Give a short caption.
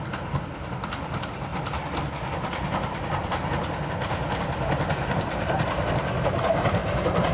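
GWR pannier tank steam locomotive hauling a train of coaches, approaching and passing.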